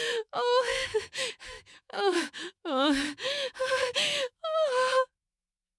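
A woman moaning and gasping, about eight short moans held on a high, mostly level pitch, voiced as the moaning of an orgy scene. The moans stop shortly before the end.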